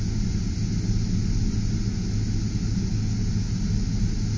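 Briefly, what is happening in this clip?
A Chevrolet Silverado 2500's engine idling steadily while the air-conditioning blower runs, with a steady rush of air from the dash vents.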